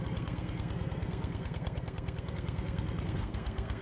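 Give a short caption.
Single-cylinder diesel engine starting and settling into a steady, fast chugging beat.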